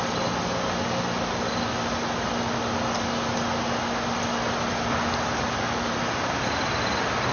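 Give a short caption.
Steady outdoor ambience: a constant low hum and hiss.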